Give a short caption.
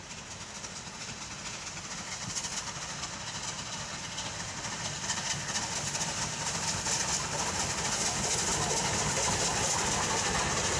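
Steam locomotive hauling a train of goods vans as it approaches and draws level.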